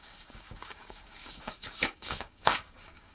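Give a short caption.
A chunky deck of oracle cards being shuffled by hand: irregular rustling and short clicks of cards knocking together.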